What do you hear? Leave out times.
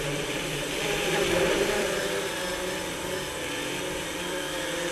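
Quadcopter drone's electric motors and propellers whirring steadily in flight, picked up by the onboard camera, the pitch wavering slightly as it manoeuvres.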